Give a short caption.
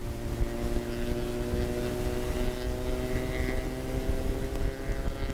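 Yamaha Xmax scooter engine running on the move.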